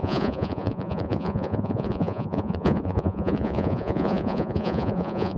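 Bicycle coasting slowly down a steep snow-covered trail: tyres crunching through the snow and the bike rattling, picked up close on a camera mounted to the rider or bike, as a dense continuous crackle.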